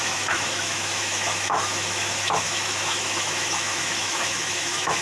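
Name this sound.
water tap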